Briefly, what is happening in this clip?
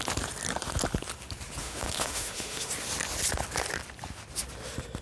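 Handling noise from a smartphone being adjusted inside a coat: fabric rustling and rubbing right on the microphone, with irregular small knocks and scrapes.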